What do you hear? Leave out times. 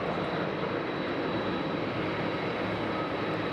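Boeing 747-400ERF freighter's jet engines running at taxi power.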